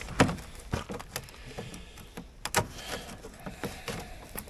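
Hand snips cutting through the edge of a freshly laid fiberglass patch on a snowmobile hood: a series of short, sharp snips and crunches at irregular intervals. The resin is cured past tacky but not yet hard, so the glass still cuts with snips.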